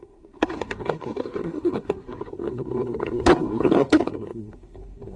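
Chairlift rumbling and clattering on its haul rope. It starts abruptly about half a second in, is loudest with two sharp clacks around three and a half seconds in, then fades off.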